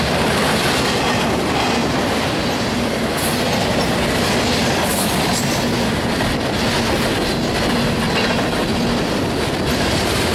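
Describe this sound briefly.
Freight train cars (covered hoppers, tank cars) rolling past close by: a steady rumble of steel wheels on rail, with clicks of the wheels over rail joints and a low hum that comes and goes.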